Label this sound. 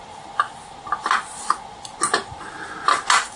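model car parts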